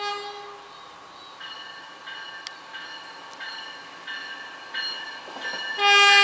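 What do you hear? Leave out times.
Horn of a Stadler GTW diesel light-rail railcar sounding for a grade crossing.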